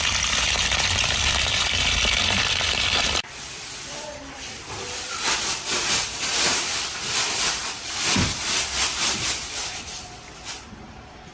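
A steady stream of water splashing onto a bucket of shredded raw potato as it is rinsed, cut off abruptly about three and a half seconds in. Then soft taps and knocks of dough being handled on a floured table, with one sharper thump a little past the middle.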